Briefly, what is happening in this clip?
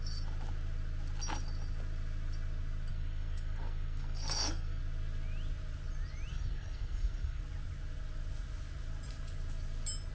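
An engine idling steadily.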